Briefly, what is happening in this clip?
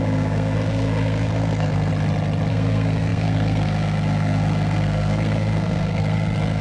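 Lamborghini Huracán's V10 idling steadily.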